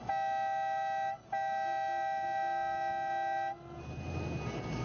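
Vehicle horn sounding at steady pitch: a short toot, then a blast of about a second, then a longer blast of about two seconds, over engine and road noise.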